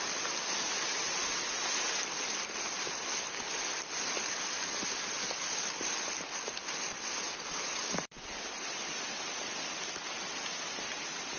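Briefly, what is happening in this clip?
Steady rushing noise of flowing water.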